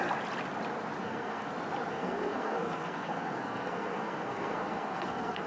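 Soft water sloshing and lapping as a swimmer moves through pool water, with a short louder splash at the very start.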